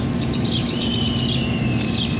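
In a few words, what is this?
bird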